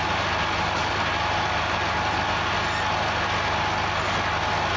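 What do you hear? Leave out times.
Tractor-driven Foley Belsaw circular sawmill: the engine and spinning blade run steadily.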